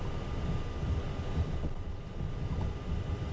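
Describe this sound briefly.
Airbus A320 cockpit noise while taxiing: a steady, loud low rumble from the jet engines at taxi thrust and the rolling airframe, with a few constant high-pitched tones running through it.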